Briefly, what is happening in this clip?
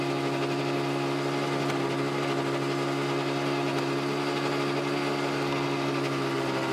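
Small ATV's engine running at steady, held revs as the quad circles on loose dirt.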